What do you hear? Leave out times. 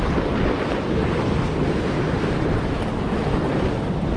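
Sea surf washing and breaking against shoreline rocks, a steady rush of water.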